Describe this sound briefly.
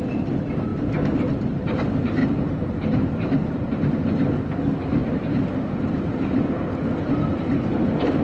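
Hythe Pier Railway's narrow-gauge third-rail electric train running along the pier track toward the listener, its wheels clicking over the rail joints over a steady running rumble.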